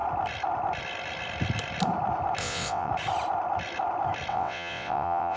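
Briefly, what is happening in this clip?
Electric motors of a Huina 1592 RC excavator whining as the boom, arm and bucket move, starting and stopping in many short runs.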